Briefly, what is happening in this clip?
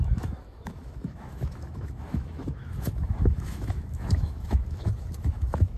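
A horse grazing right beside the microphone: irregular crisp snaps and crunches of grass being torn and chewed, over low thumps.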